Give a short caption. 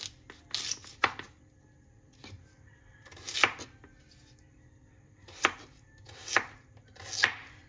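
Large kitchen knife chopping a peeled potato into chunks on a thick round wooden chopping board.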